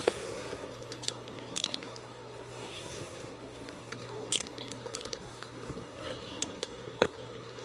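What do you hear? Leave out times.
Pencil scratching on a paper notebook page in irregular strokes, with scattered small clicks and taps.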